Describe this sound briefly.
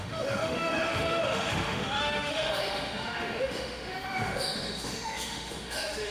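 Indoor basketball game sounds in an echoing gym: indistinct voices of players and spectators calling out, with a basketball bouncing on the hardwood court now and then.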